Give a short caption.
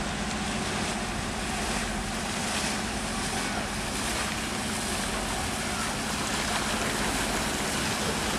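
Steady low engine drone from vessels passing on the canal, with wind rushing over the microphone.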